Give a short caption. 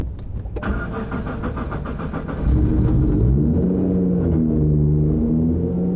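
A car door shuts with a thud.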